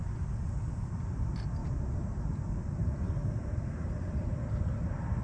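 Steady low wind noise on the microphone, with a light click about a second in as fishing pliers work a hook free from a bass's lip.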